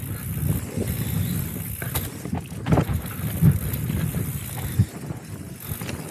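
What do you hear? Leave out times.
Downhill mountain bike ridden fast over a dry dirt trail: tyres scrabbling on the dirt and the bike rattling, with frequent knocks over bumps and wind rushing over the microphone.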